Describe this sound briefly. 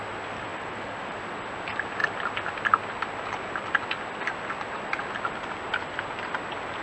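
European badger crunching peanuts.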